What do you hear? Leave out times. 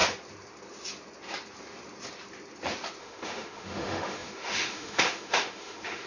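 Cardboard stock boxes being handled and shifted: a run of irregular knocks and scuffs.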